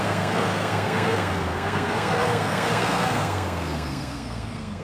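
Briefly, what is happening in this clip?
Mitsubishi Pajero 4x4 engines revving hard while driving through deep mud, the pitch rising and falling with the throttle.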